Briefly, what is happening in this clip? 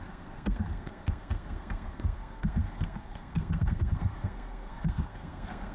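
Computer keyboard being typed on: irregular key clicks and low thumps at an uneven pace, over a steady low hum.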